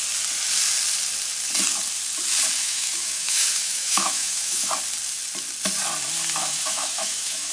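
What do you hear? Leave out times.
Leftover rice and fried garlic sizzling in oil in a stainless steel pan, with a wooden spoon scraping and knocking against the pan at irregular moments as the rice is stirred and tossed.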